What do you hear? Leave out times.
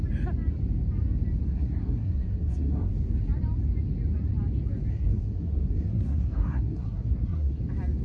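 Airliner cabin noise: a loud, steady low rumble of engines and airflow heard from a passenger seat.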